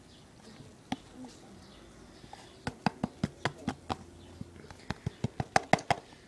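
A run of sharp clicks and taps, several a second and uneven, starting about two and a half seconds in after a single click, as things on the table are handled.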